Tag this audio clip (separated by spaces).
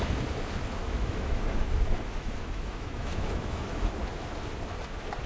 Field-recording Waves